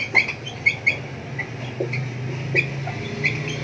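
Whiteboard marker squeaking on the board in short, high chirps, one after another, as words are written.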